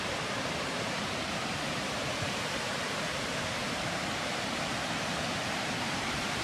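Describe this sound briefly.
Waterfall cascading down a rocky creek: a steady, unbroken rush of falling water.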